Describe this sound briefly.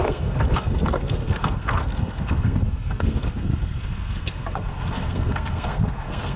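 Irregular clanks and knocks of a folding metal step being set out at a truck's passenger door, over a steady low rumble.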